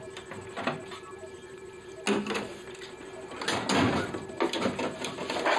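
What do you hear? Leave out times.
Clunks, clicks and rattles of a photocopier's casing and parts being handled and worked on.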